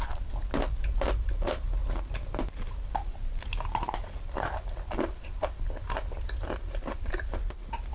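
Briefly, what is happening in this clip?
Bar of sawn chalk coated in a brown paste being bitten and chewed close to the microphone: a dense, irregular run of sharp, crisp crunches over a low steady hum.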